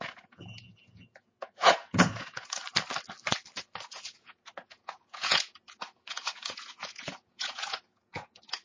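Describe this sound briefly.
A baseball card pack being torn open and the cards handled: crinkling and tearing of the wrapper and rustling cards, in dense clusters of quick crackles with short pauses between them.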